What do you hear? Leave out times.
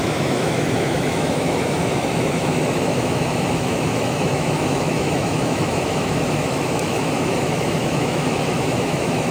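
Waterfalls and a cascading mountain creek rushing steadily.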